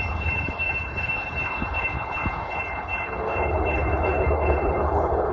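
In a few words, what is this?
crossing bell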